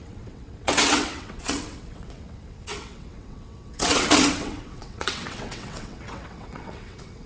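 A large sheet of self-adhesive plastic reinforcing film being lifted and flexed by hand, rattling and crackling in several short bursts. The loudest come about half a second in and halfway through.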